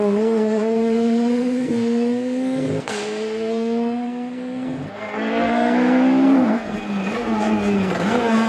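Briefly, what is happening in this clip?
Rally car engines revving hard and climbing through the gears, the pitch rising and dropping at each shift, over several passes.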